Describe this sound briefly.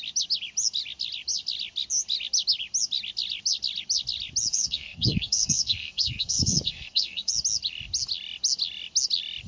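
Continuous birdsong: many small birds chirping rapidly and densely together.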